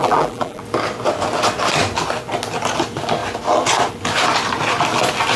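Cardboard trading-card blaster box being torn open by hand, then the plastic-wrapped card packs inside crinkling as they are pulled out: a run of short rips and rustles, loudest about one and a half and three and a half seconds in.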